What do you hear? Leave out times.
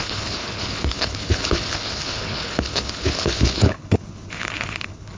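Irregular crackling and sharp pops over a steady hiss and a low hum.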